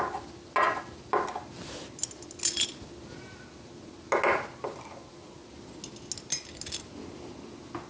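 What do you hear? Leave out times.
Small brass discs and washers of a Rosengrens 32A81S disc detainer lock clicking and clinking as they are picked up with metal tweezers and stacked into the lock core: irregular light metallic taps, a few sharper ones, over a faint steady hum.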